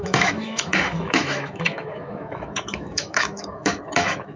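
Metal spoon clinking and scraping against a plate of noodles while eating, a series of sharp irregular clicks.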